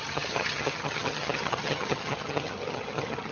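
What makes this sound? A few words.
pouring water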